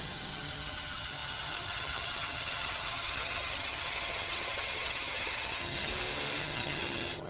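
Electric RC truck's brushless motor and direct-drive two-speed drivetrain whirring steadily as it spins the wheels freely off the ground on a stand, with a brief dip in level near the end.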